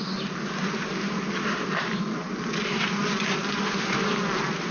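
Honeybees humming faintly from an opened hive, a steady low drone, with a couple of faint clicks.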